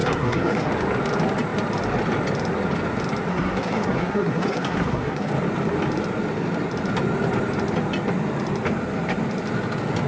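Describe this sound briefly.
Narrow-gauge steam train running steadily, the carriage wheels clattering on the track with the locomotive's running noise in front.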